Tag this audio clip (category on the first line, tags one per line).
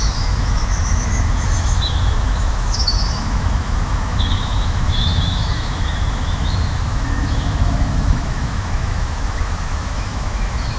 Soundscapes > Nature
meadow
nature
phenological-recording
alice-holt-forest